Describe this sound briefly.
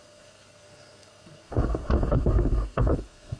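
Underwater pool sounds picked up by a submerged camera.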